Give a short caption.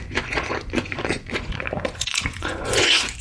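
Close-miked biting and chewing of sweet-and-spicy sauced (yangnyeom) fried chicken drumsticks, the crisp batter crunching over and over with each bite and chew.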